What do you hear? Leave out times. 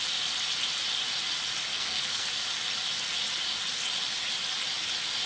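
Thin slices of meat sizzling in bubbling fat on a HomeCraft nonstick electric griddle.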